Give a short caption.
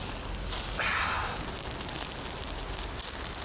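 Thick sirloin steaks sizzling on a wire grill over wood-fire coals, with the fire crackling.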